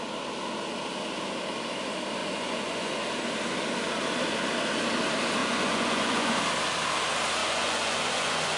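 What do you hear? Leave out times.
Kenworth road train's diesel engine pulling steadily through floodwater, growing louder as it approaches.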